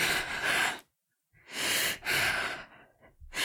Female Heavy Breathing - In Pain
A recording of a woman breathing hard, as if she is in a great deal of pain.